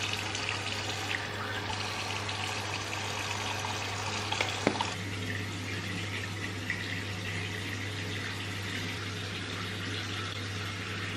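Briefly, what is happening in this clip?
Bathroom sink tap running steadily, water pouring into the basin.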